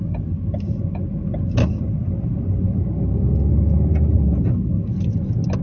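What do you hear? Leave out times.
Car driving, heard from inside the cabin.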